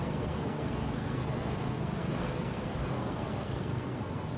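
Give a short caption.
Steady rushing wind noise on the microphone.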